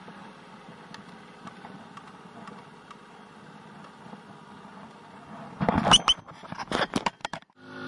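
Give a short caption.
Small step-through motorcycle's engine running faintly under street noise at low speed.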